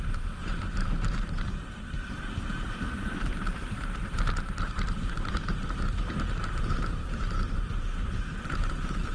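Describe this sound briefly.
Steady rumble of a mountain bike riding over a dirt trail, with wind on the microphone.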